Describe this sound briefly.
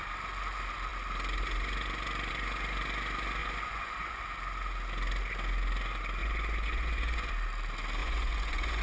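Go-kart engine running hard on track, heard from onboard, with wind buffeting the microphone.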